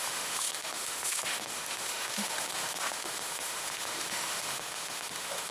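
Steady rain falling on the pond water and on the umbrella sheltering the camera: an even hiss with many scattered sharp drop ticks, and two louder knocks about a second and nearly one and a half seconds in.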